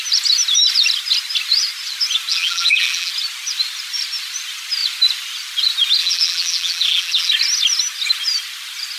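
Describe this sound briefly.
Male chestnut bunting giving subsong: a rambling, unstructured run of short twittering chirps, over a steady hiss.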